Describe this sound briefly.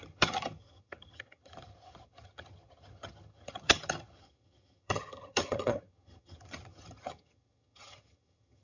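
Hands opening toy packaging.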